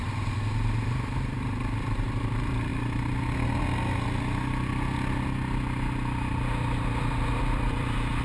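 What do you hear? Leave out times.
Four-wheeler ATV engine running steadily under way, heard from the rider's own quad.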